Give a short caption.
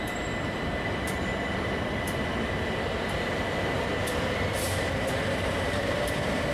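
GB Railfreight Class 66 diesel locomotive with its two-stroke V12 engine running, growing steadily louder as it approaches and draws alongside, with a thin steady squeal from the wheels.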